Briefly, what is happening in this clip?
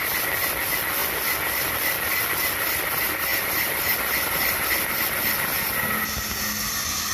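Angle grinder running with a small ball held against its wheel, grinding the oversized ball down to fit the drill spindle.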